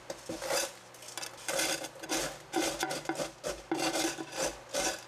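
Rinsed pumice gravel scooped up and poured from a substrate scooper into a glass aquarium, the small stones crunching and rattling against each other and the glass in a quick, irregular run of pours.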